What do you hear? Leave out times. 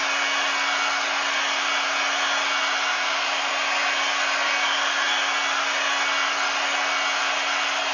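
Electric heat gun switched on.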